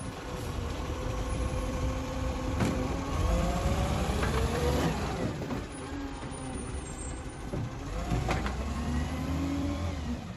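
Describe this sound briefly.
Iveco Acco side-loader garbage truck's diesel engine revving up and dropping back several times as it pulls away, with a few sharp air-brake hisses.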